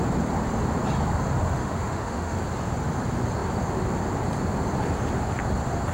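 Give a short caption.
Insects chirring steadily and high-pitched outdoors, over a low steady hum.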